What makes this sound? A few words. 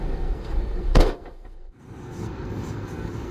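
car door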